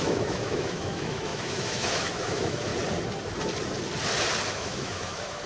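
An elephant splashing and churning water in a shallow river, over the steady rush of the current. The splashes come as three surges about two seconds apart.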